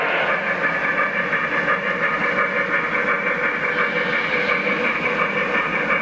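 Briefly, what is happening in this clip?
O gauge model steam locomotives running on three-rail track, with the sound system's steady running noise.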